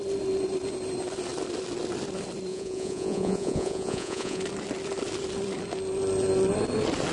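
Upright vacuum cleaner running over a shaggy rug: a steady motor hum with the rush of suction, and small crackles as it picks up bits of debris. Near the end the hum grows louder and rises in pitch.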